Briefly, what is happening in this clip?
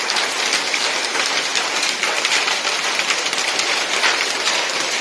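Heavy rain falling steadily: a dense, even hiss with many small sharp drop ticks.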